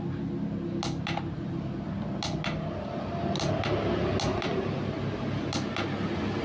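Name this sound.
button clicks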